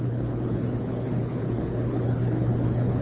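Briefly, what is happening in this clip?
HydroMassage dry-hydrotherapy bed running.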